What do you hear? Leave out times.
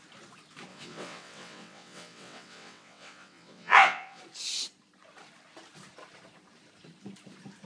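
Two dogs play-fighting in a shallow kiddie pool: scuffling and splashing.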